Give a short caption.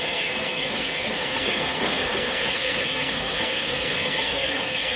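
Steam locomotive hissing steadily with steam.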